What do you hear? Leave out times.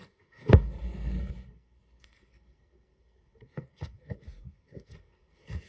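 Handling sounds of a wooden embroidery hoop and its fabric.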